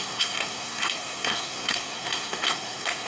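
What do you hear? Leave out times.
Sun Joe manual hydraulic log splitter being pumped by its long handle, the ram pressing into a green log.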